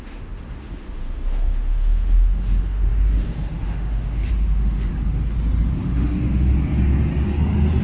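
Road traffic passing: the low rumble of a motor vehicle on the avenue, swelling about a second in and carrying on steadily.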